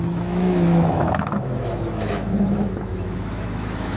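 Cars driving slowly past at close range with their engines running. One engine rises in pitch about half a second in, and another sports car's engine grows louder as it approaches near the end.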